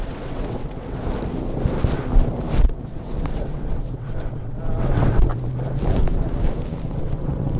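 Wind buffeting a helmet-mounted microphone. From about two and a half seconds in, a snowmobile engine idles steadily underneath.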